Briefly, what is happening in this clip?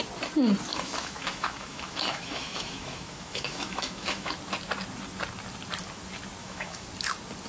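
Close-miked eating of a toasted Subway pork rib sandwich.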